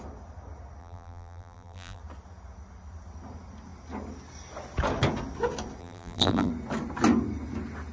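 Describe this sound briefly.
Service-truck body compartment doors and their latches being opened and shut: a scattered series of clunks, clicks and knocks.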